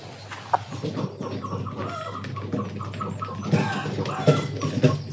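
Chickens clucking in short repeated calls, over scattered clicks and crunches of a loaded wheelbarrow being pushed along a gravel track.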